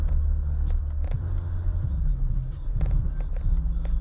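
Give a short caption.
Car audio system playing hip-hop with heavy bass.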